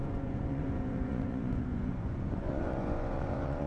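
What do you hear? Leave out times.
KTM Duke 390's single-cylinder engine pulling through the gears.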